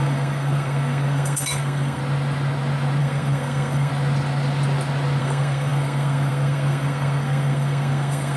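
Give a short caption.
Beaten egg frying in a wok while it is stirred and scraped with a plastic spatula, over a steady low mechanical hum.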